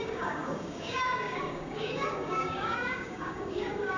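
Many children's voices talking and calling out at once in a large hall, overlapping with no pause.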